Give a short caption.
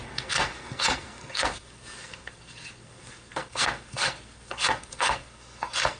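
Chef's knife chopping mandarin peel on a wooden cutting board, mincing it finely.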